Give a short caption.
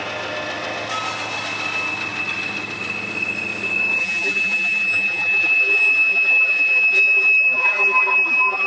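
Freight train cars rolling past with a sustained high-pitched wheel squeal over the rumble and clatter of the wheels.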